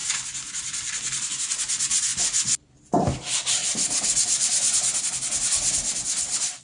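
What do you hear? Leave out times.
Sanding sponge rubbing over a primed sheet-metal toy-piano panel by hand, a rough rasping stroke with two short breaks.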